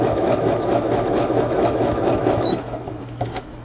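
Domestic electric sewing machine running fast as it stitches across a fabric quilt block, a rapid even run of needle strokes that stops about three seconds in.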